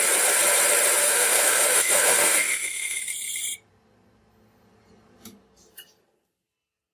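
Metal lathe turning a brass hex nut while a tool bit cuts its bore: a loud, steady cutting hiss that stops abruptly about three and a half seconds in. Two faint clicks follow before silence.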